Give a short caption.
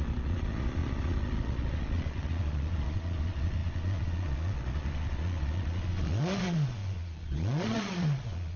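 Yamaha XJR1300 SP's air-cooled inline-four engine on aftermarket exhausts, idling steadily.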